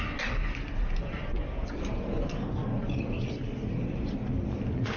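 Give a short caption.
Airport jet bridge and terminal background noise: a steady low rumble with a few short clicks and knocks, and voices in the background.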